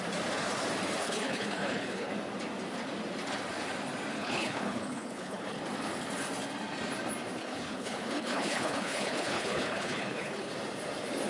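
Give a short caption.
Freight train of empty double-stack intermodal well cars rolling past close by.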